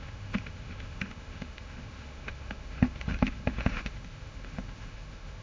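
Car driving along a narrow paved road, heard from inside the cabin: a steady low road and engine rumble with scattered light clicks and taps, bunched most thickly about two and a half to three and a half seconds in.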